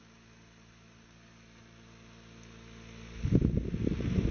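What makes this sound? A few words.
electric fan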